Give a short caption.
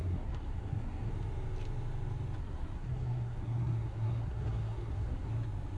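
Western Star dump truck's diesel engine and road noise heard from inside the cab while driving, a steady low rumble.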